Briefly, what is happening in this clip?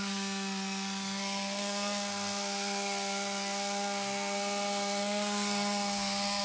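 Two-stroke chainsaw running at full throttle while its bar cuts through lake ice, the engine note steady and dipping slightly a few times as the cut loads it.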